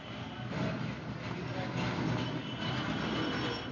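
Marker pen drawing on a whiteboard: faint squeaking and scraping strokes over a low steady background rumble.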